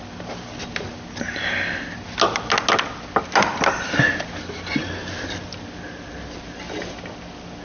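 Metal tool clinks and clicks on the camshaft sprocket of a Toyota 2.2 engine as the cam is turned a little to line up its timing mark: a short, irregular cluster of sharp clicks a couple of seconds in, with a few fainter ones after.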